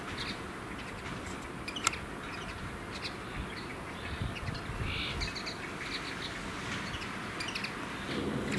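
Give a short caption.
Small songbirds chirping and singing in short, scattered notes.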